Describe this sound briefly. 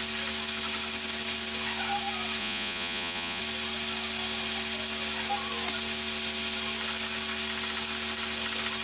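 Steady hiss with a low, even hum from a pressure cooker heating on a lit gas burner, with no whistle yet.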